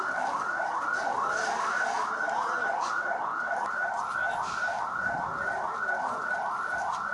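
Ambulance siren sounding in quick rising sweeps, about two and a half a second, that stop near the end.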